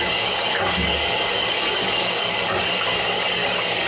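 Bathroom faucet running water over a scored glass olive jar, a steady splashing, with three soft knocks spread through it. The water is heating the jar so the glass will split along the score line once it is switched to cold.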